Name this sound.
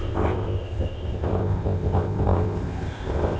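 vehicle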